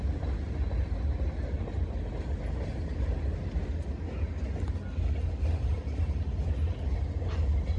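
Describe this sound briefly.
Freight cars of a Norfolk Southern mixed manifest train rolling past.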